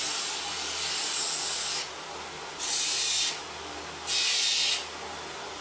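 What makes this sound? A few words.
disc sander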